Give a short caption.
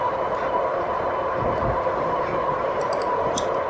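RadMini electric fat-tyre bike riding along: a steady hum and whine from the hub motor and tyres on the road, with a few light ticks and rattles from the bike.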